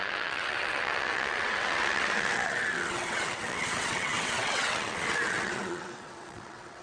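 Amtrak passenger train of stainless-steel coaches passing at speed: a steady loud rush of wheels on rail and air, which falls away about five and a half seconds in as the last car goes by.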